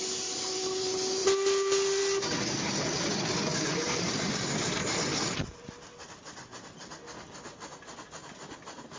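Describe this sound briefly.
Steam locomotive heard from its footplate: a loud, steady rush of steam and running noise.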